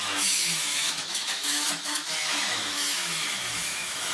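Power tool grinding metal, its motor pitch wavering up and down under load, with bursts of harsh hissing noise during the first three seconds.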